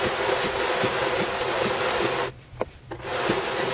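Fibre being brushed down onto the turning, wire-clothed drum of a drum carder: a steady scratchy brushing noise that stops about two and a half seconds in and starts again shortly after.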